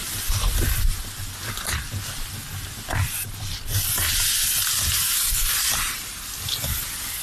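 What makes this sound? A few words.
sprayer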